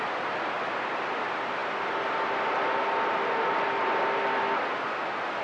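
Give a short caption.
CB radio receiver on channel 28 picking up skip.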